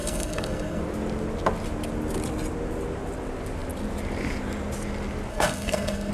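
A small plastic plant pot set down into a plastic basin with one sharp clack about five and a half seconds in, after a lighter tap about one and a half seconds in, over a steady low hum.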